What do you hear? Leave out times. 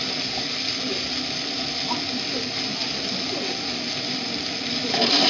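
Sauce-coated fried noodles and rice sizzling steadily in a frying pan while a spatula stirs and scrapes through them, mixing in the yakisoba sauce.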